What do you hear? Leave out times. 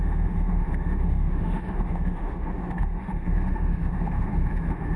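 Land Rover V8 engine running hard under load off-road, its revs rising and falling with the throttle.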